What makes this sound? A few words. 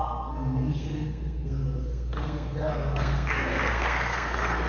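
applause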